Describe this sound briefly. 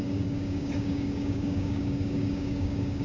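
Steady jet airliner engine noise: a deep rumble under a constant drone-like hum.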